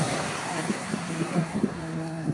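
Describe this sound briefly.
Small waves washing up and lapping on a sandy shore, with wind buffeting the microphone.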